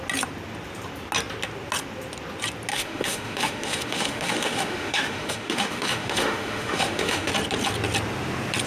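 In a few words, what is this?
spoon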